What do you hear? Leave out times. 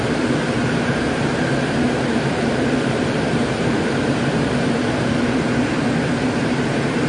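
Ring spinning frames running in a spinning mill: a steady, loud mechanical drone with a constant low hum and a fainter higher whine.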